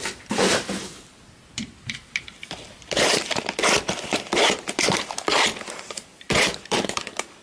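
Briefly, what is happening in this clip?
Cardboard trading-card boxes being handled and stacked.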